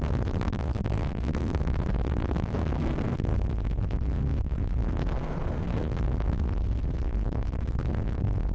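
Loud, steady rushing noise with a heavy low rumble and no clear motor tone; it eases slightly about five and a half seconds in.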